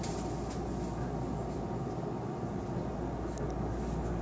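Steady hum and rumble inside the cab of a stationary Osaka Municipal Subway 66 series train, with a faint click about three and a half seconds in.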